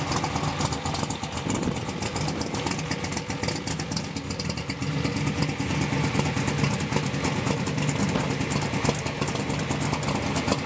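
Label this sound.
race car engine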